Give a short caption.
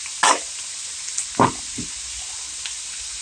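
Minced meat sizzling steadily in hot ghee in a nonstick wok as it is tipped in and stirred.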